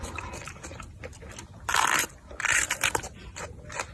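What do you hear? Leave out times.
Macaque chewing a raw green bell pepper, a steady run of small moist crunches and clicks.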